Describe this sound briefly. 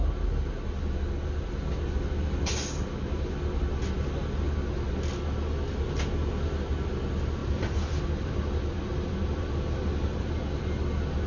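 City bus running, heard from inside the passenger cabin.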